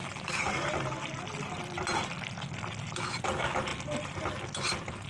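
A metal spoon stirring thick water chestnut curry in a kadhai as it cooks on low gas, with the food sizzling softly. The spoon knocks sharply against the pan a few times.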